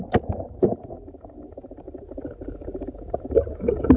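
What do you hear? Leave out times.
Muffled underwater sound picked up by a submerged camera.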